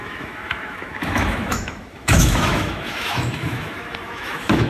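BMX bike hitting the concrete floor of a skatepark: a loud thud about two seconds in and a second one near the end, with rolling tyre noise between.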